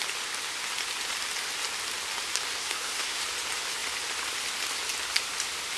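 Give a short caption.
Heavy rain falling on a metal barrel whose top is covered with pooled water: a steady rush of dense splashing patter, with occasional louder single drop hits standing out.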